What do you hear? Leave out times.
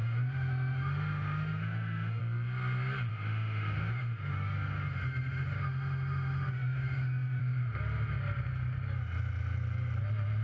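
Yamaha YXZ1000R side-by-side's three-cylinder engine running hard through mud, its pitch repeatedly rising and falling with throttle and gear changes.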